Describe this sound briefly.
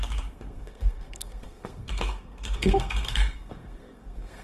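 Computer keyboard being typed on in several short bursts of quick keystrokes, with pauses between them.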